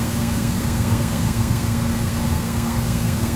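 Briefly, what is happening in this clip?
Jacuzzi running with its jets on: a steady churn of rushing, bubbling water over a constant low hum.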